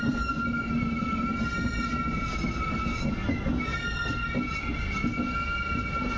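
Indian Railways passenger coach rolling along the track, heard from the coach door: a continuous rumble of wheels on rails with a steady high-pitched squeal over it.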